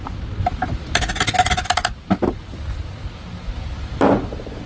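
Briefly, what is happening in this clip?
Pliers biting on and pulling a small rusty nail out of a wooden drawer front: a sharp click.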